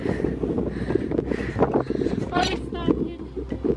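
Wind buffeting the camera microphone in a steady low rumble, with a short burst of a woman's voice about two and a half seconds in.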